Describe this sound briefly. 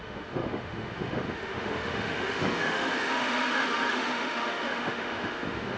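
DR class 203 (rebuilt V100) diesel-hydraulic locomotive running light past.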